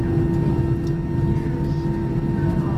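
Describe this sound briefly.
Airbus A320 cabin noise while taxiing: the jet engines at idle give a steady rumble with a constant humming tone.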